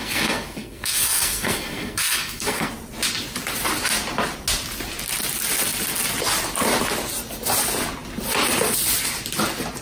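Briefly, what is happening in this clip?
Clothes and small pouches being packed into a hard-shell suitcase: quiet rustling of fabric with soft, irregular knocks as items are pressed into place.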